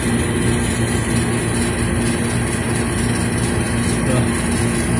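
Steady low engine-like hum, as from an idling motor, with one sharp click near the end.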